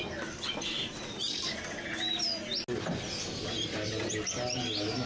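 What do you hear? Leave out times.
Many caged songbirds chirping at once: short, high chirps and twitters from several birds, overlapping and irregular.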